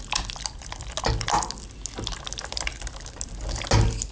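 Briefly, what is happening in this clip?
Wire whisk stirring thick pastry cream in a stainless steel saucepan.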